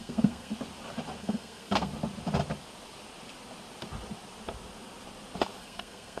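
Honeybees buzzing around an open hive, with wooden hive frames knocking and scraping against the box as they are pried loose and lifted out. The loudest cluster of knocks comes about one and a half seconds in, and there is a single sharp knock near the end.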